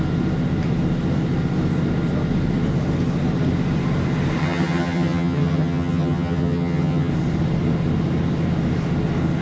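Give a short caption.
A local diesel passenger train heard from inside the carriage, its engine humming steadily under the running noise at speed.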